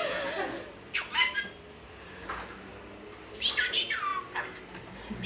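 Pet budgerigar chattering and squawking in short, sharp bursts, several calls sliding down in pitch.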